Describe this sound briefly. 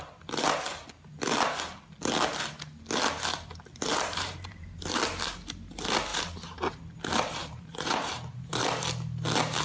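Kitchen knife slicing a bundle of young petai Cina (lamtoro) pods on a plastic cutting board.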